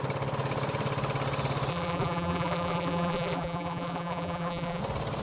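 A motor engine running steadily with a fast, even throb. It changes tone and drops a little in level at a cut about three and a half seconds in.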